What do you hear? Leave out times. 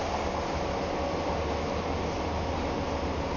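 Fukuoka City Subway 1000 series train running at speed, heard from inside the passenger car: a steady rumble of wheels on rail with a steady hum and some rail-joint clatter.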